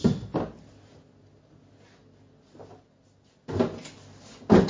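Cardboard boxes being handled and moved: rustling scuffs at the start, a quiet stretch, then two loud cardboard scrapes near the end.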